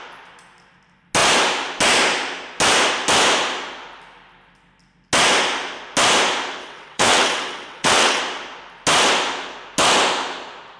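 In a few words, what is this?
pistol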